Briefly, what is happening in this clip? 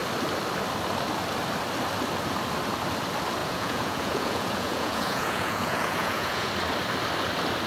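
Rushing river water, a steady, even rush of flowing water.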